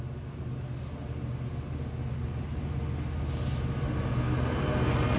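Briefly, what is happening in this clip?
Class 66 diesel freight locomotive approaching.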